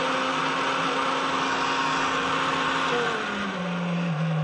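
RC boat's brushless motor and propeller run hard under throttle, a loud steady whine over rushing noise, drawing about 90 amps at roughly three-quarter throttle. Its pitch falls from about two and a half seconds in as the throttle comes back, and it stops near the end.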